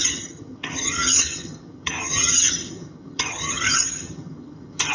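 Chef's knife blade drawn along a Wüsthof honing steel in even strokes from heel to tip, alternating sides: a rasping metal-on-metal scrape about once a second, five strokes in all, with a light clink at the end of one stroke.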